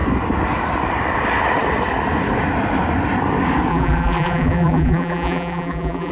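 Boeing 737 airliner's jet engines on low final approach: a steady rushing drone that swells about three and a half to four and a half seconds in, then eases off.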